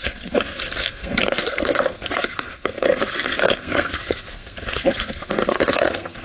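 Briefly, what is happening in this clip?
Hands scrubbing snail meat in water in a plastic bowl.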